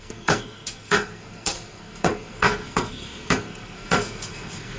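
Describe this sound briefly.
Heavy steel meat cleavers chopping goat meat and bone on a wooden stump chopping block. The chops are sharp and irregular, some coming in quick pairs.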